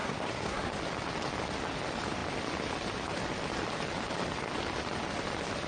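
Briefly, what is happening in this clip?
Steady rain falling, a dense even hiss of countless drops.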